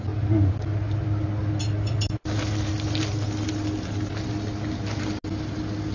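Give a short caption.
Kitchen cooking sounds.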